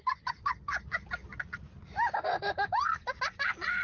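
A young child laughing hysterically: quick high pitched bursts of laughter about six a second, then longer squealing cries that rise and fall.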